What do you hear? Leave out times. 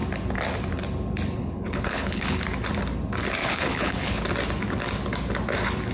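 Paper packet of Quaker instant oatmeal crinkling and rustling in irregular bursts as it is handled and opened.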